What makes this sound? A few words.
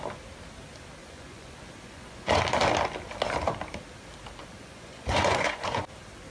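cheese sprinkling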